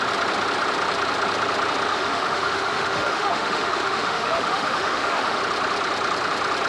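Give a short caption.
Heavy diesel farm machinery running steadily.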